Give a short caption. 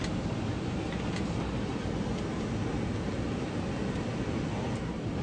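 Steady rush of cockpit noise in an Embraer Legacy 600 business jet on final approach: airflow and engine noise at an even level, with a few faint clicks.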